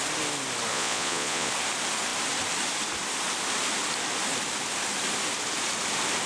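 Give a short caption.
Heavy downpour: a steady, loud rush of rain, with water pouring off the roof edge like a waterfall.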